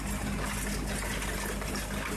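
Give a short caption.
1952 Ford tractor's four-cylinder engine running steadily at low speed while driving.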